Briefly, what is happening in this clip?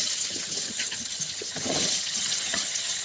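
Hot mustard oil sizzling steadily in a kadai as potato wedges are dropped into it, with a few knocks as pieces go in.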